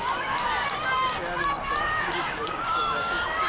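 Girls' voices calling and shouting across an open lacrosse field, several at once and high-pitched, with a few sharp clicks among them.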